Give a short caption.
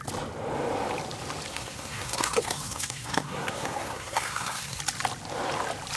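Hands crumbling a chunk of charcoal ash over a tub of water, the loose grit pouring and trickling into the water with many small crackles. Later the hands squeeze and slosh the wet ash mush in the water.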